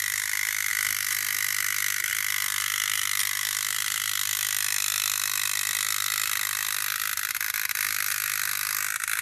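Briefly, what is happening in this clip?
Arnold MAC 700 tin wind-up toy motorcycle's clockwork motor running in place.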